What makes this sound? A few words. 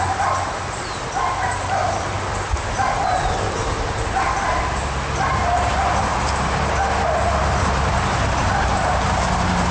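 dog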